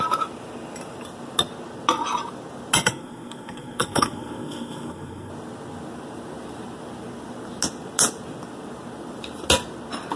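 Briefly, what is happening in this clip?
Wire whisk beating Yorkshire pudding batter in a glass bowl: irregular clicks and scraping of the metal tines against the glass, thinning out to occasional taps.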